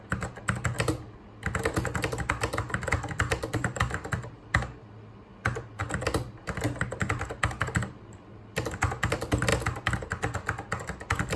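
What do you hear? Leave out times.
Fast, continuous typing on a vintage Apple mechanical keyboard.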